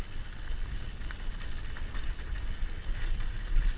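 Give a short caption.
Mountain bike riding down a dirt and gravel trail: a continuous low rumble of wind buffeting the camera microphone, with the tyres rolling over loose ground and scattered clicks and rattles from the bike.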